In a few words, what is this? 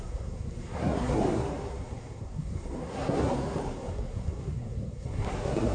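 ocean waves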